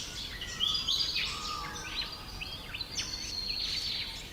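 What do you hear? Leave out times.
Several wild Australian birds calling and singing over one another.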